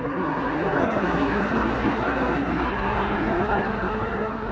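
Street traffic noise with a low engine rumble from a vehicle going by, and voices mixed in underneath.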